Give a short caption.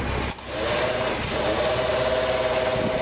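Fishing boat's engine running steadily.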